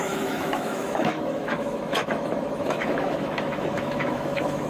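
JCB 3DX backhoe loader's diesel engine running steadily with a constant whine as the backhoe works, while the bucket digs into dry, stony earth with scattered short clanks and knocks.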